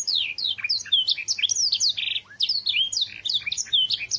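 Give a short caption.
Young domestic canary singing in a cage.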